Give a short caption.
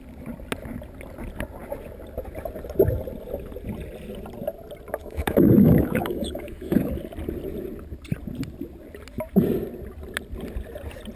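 Underwater ambience through a camera housing: a steady, muffled low rumble of water, broken by a few dull thumps and knocks.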